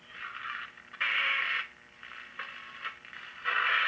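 Radio sound from the small speaker of a homemade radio, thin and tinny, loud in patches and fading in between.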